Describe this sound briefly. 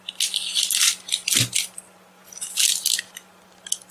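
Steel screw-down watch case back being unscrewed with a metal case-back wrench: repeated short metallic rasps and scrapes as the wrench and threads turn.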